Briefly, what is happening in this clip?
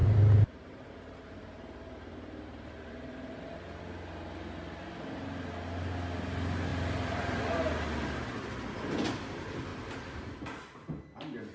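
Side-by-side UTV engine running under way.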